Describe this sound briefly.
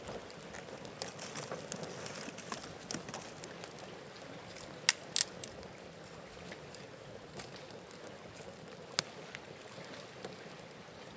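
Small wood campfire crackling, with a few sharp pops.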